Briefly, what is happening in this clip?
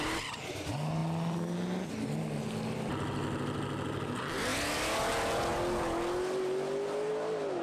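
A series of short clips of drag-racing street cars at the strip: engines revving and pulling away hard, pitch climbing and dipping, with tire squeal, each clip cut off abruptly by the next.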